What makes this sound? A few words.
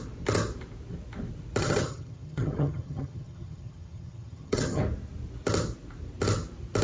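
computer keyboard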